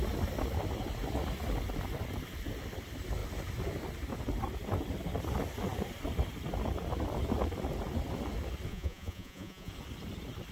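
Wind rumbling and buffeting on the microphone, with small waves washing onto the beach.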